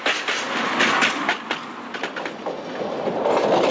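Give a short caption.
Tatra T3 tram running along worn, poorly kept track, its wheels clattering in quick irregular clicks over rail joints as it comes past.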